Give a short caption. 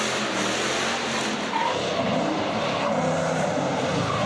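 Drift cars' engines revving hard, the pitch rising and falling continuously as the throttle is worked, with tyres squealing and skidding through long slides.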